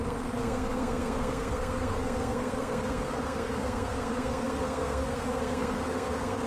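Loud, steady hum of a honeybee swarm pouring out of its hive and filling the air: the colony is swarming, splitting off with a queen that has just taken off.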